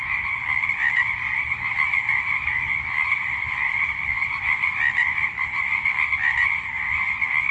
Many Frogs at Night in Marsh
Frogs. So many frogs around sundown on a forest trail in Vancouver, Canada. Got in real close to record this with my phone. Slap a bunch of reverb on this clip and you've got some nice nighttime ambience for a film.
You can use the sound regardless, but I would love to see what people use it for. Thanks, and happy mixing!
nature, nature-ambience, marsh, morning, ambient, water, swamp, field-recording, forest, sundown, late, toads, frogs, twilight, ambiance, night, sunset, early